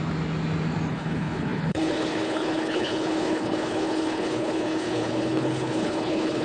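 Steady background hum with a constant pitch, changing suddenly to a higher steady hum about one and a half seconds in.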